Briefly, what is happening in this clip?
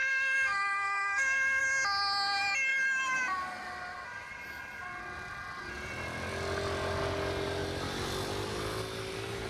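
Ambulance two-tone siren alternating between a high and a low note, growing louder as the ambulance approaches, over the low rumble of truck and traffic engines.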